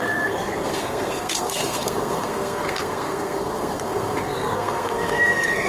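Birds chirping over a steady outdoor background hum, with a few faint clicks about one and a half to two and a half seconds in and a short rising chirp near the end.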